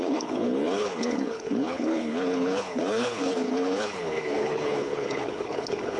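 2012 Husqvarna WR 300 single-cylinder two-stroke dirt bike engine revving up and down with the throttle several times, then settling to a steadier pitch for the last couple of seconds, heard from a helmet-mounted camera.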